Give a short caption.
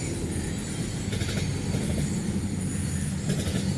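Low flat wagons of a rolling-highway (Rola) freight train, loaded with lorries, rolling past. Their wheels on the rails make a steady low rumble with occasional faint clicks.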